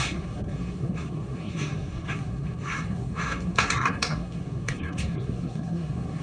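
Hands mixing and kneading wet ground duck meat in a glass bowl, a run of short squishing rubs, over a steady low hum.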